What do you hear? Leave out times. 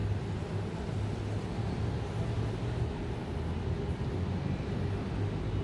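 Street traffic rumbling past.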